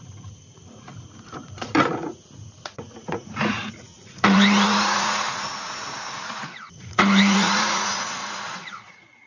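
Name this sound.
miter saw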